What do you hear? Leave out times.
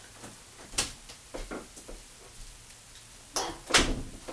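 Scattered faint knocks and clicks of things being handled.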